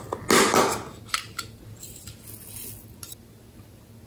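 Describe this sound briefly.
Small plastic containers handled and tapped, with glitter and small beads shaken out onto slime in a glass tray. Scattered light clicks and clinks.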